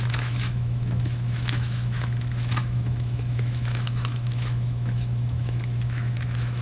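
Thin Bible pages being turned and rustled by hand: a run of soft, irregular paper crinkles over a steady low hum.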